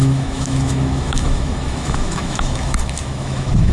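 A few sharp clicks and taps, like footsteps and handling of a handheld camera on a walk around the trailer, over a steady low hum.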